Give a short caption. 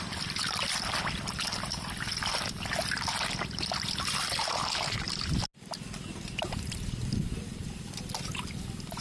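Water sloshing and splashing in a metal basin as hands rub and rinse bok choy, with many small splashes and drips.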